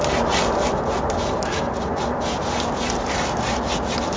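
Paintbrush bristles scrubbing Dryvit stucco patch material onto a textured stucco column in rapid, repeated scratchy strokes, several a second.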